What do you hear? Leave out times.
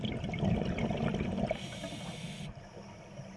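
Scuba diver breathing through a regulator underwater.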